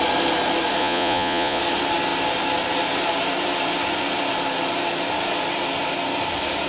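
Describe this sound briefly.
Electric blender running, blending garlic, vinegar, lemon juice and water into garlic sauce.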